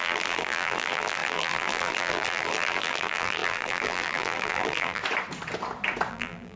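Audience applauding, dying away near the end with a few last separate claps.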